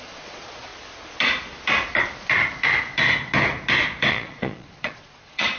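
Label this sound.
hammer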